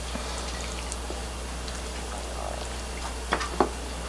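Steady low background hum, with two light, sharp knocks near the end as kitchen utensils and dishes are handled while the stir-fried kimchi is plated.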